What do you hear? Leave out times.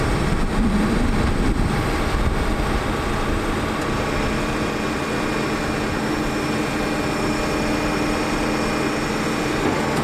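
A Ford F450's 6.4L Power Stroke diesel running at a steady idle-like speed with an even, pitched hum, powering the bucket truck's hydraulic boom.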